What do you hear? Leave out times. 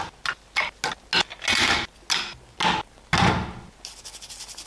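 A toothbrush scrubs a rusted metal model car body in soapy water in a glass dish, making a brushing hiss that comes in stretches with pauses between them.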